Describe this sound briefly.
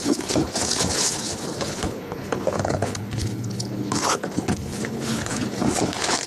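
Plastic shrink wrap and a cardboard trading-card box being handled and opened: irregular crinkling and crackling with many sharp clicks, ending with foil card packs rustling as they are lifted out of the box.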